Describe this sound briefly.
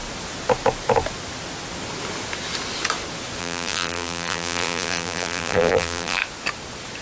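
Panasonic Lumix G7 body and its 14-42 mm kit lens being handled and the lens twisted onto the mount: scattered small clicks, taps and scrapes of plastic and metal.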